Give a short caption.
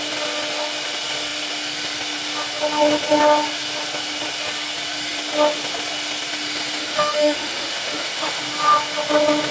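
CNC router spindle with a cutter bit carving a wooden door panel.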